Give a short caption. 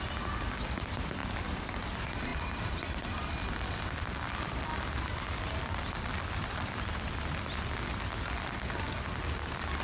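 Steady rain falling on wet concrete. It makes an even hiss dense with small drop ticks.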